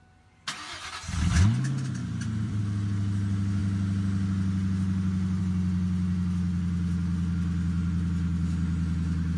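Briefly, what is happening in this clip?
Cold start of a 1997 Ford Mustang GT's 4.6-litre V8 running with the mufflers removed, exhaust open after the catalytic converters.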